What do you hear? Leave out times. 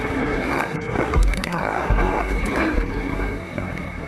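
Sport ATV's engine revving up and down again and again as the quad is ridden hard, heard from a camera mounted on the machine, with wind buffeting the microphone and a few sharp knocks over bumps.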